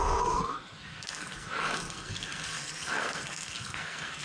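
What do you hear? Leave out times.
A man breathing hard from climbing steep steps.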